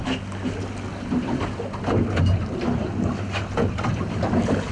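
A fast fishing boat under way on choppy sea: a steady low engine hum, with irregular splashes and knocks as the hull meets the waves.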